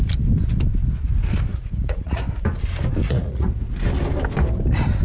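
Irregular knocks and clicks of hand tools working on a manure spreader's floor-conveyor tensioner, over a steady low rumble.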